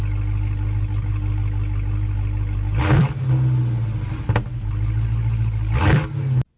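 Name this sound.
car engine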